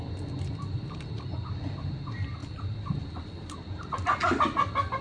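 A chicken clucking in a quick run of short calls near the end, over a low steady rumble.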